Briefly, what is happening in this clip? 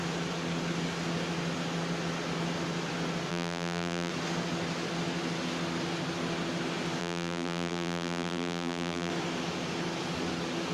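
Steady drone of an instant noodle production line running: an even machine noise with a constant low hum.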